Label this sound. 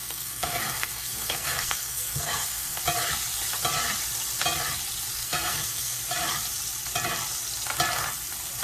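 frying pan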